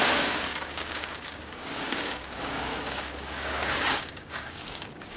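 Expanded clay pebbles pouring from a bag into a plastic grow bed: a loud rushing rattle of many small clicks, loudest at the start, then rising and falling as the pebbles are shifted by hand.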